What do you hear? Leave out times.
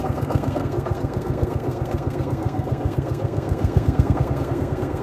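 Lanz Bulldog D 3606 single-cylinder two-stroke hot-bulb tractor engine running steadily with a fast, even beat while it drives a cable winch hauling a log.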